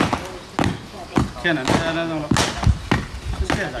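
A flat wooden paddle slapping the face of a rammed-earth wall, about half a dozen irregular dull strikes. The wall is being beaten and patched smooth after its formwork has been taken off.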